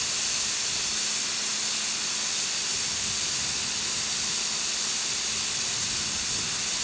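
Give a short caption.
Air hissing steadily out of a 20.8R38 tractor-tyre inner tube as it slowly deflates.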